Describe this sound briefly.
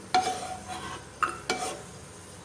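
A spoon scraping and knocking against a nonstick kadai while fried cashews are lifted out of hot oil, at an uneven pace, several knocks with a short ring.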